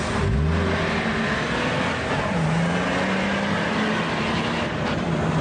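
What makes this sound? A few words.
car engine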